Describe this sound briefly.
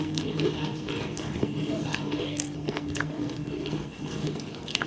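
Close-up chewing of loaded nachos made with spicy nacho tortilla chips, with repeated short, crisp crunches.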